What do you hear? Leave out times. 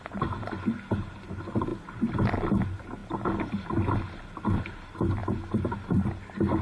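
Kayak being paddled through light chop.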